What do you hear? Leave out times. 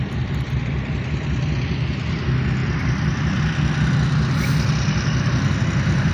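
Diesel engine of a PHA-20 diesel-electric locomotive approaching slowly: a steady low rumble that grows gradually louder.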